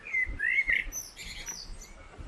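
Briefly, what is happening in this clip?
Songbird singing outdoors in short bursts of quick chirping notes.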